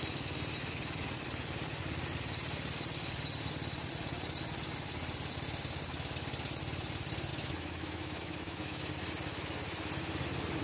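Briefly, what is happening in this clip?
Heavy rain pouring down: a steady, loud rush with a rapid patter of drops close by.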